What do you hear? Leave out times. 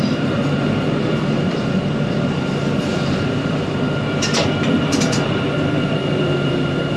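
Electric tram running: a steady hum with faint whining tones, and sharp clicks here and there.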